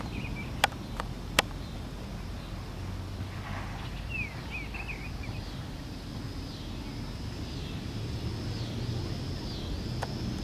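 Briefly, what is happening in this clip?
Rural outdoor ambience.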